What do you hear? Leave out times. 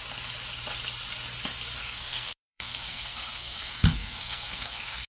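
Steady hissing noise, broken off briefly by several cuts.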